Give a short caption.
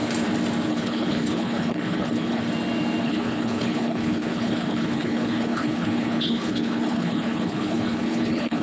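Potato fries coated in cornflour and rice flour deep-frying in hot oil in a kadhai on a burner turned up full: a steady sizzle and bubbling over a steady low hum.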